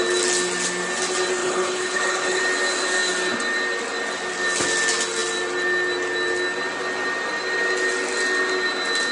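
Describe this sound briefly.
Oreck XL Commercial upright bag vacuum running steadily over dirty carpet, its motor a constant hum with a high whine, with scattered short crackles and ticks as crunchy grit and debris are sucked up.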